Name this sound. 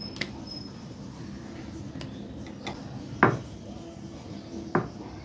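spoon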